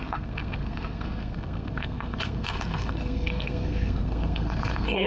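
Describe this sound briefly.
Footsteps crunching on loose gravel, with scattered clicks of small stones.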